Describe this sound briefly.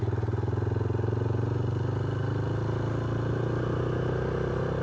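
Yamaha YBR125 single-cylinder motorcycle engine running under way, its note slowly climbing and falling several times with speed.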